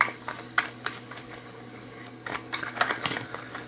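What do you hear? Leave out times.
Tarot cards being shuffled by hand.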